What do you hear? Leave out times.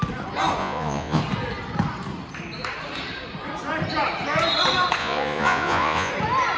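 Basketball game sounds in a gym: a ball bouncing on the hardwood floor, sneakers squeaking, and players and spectators calling out.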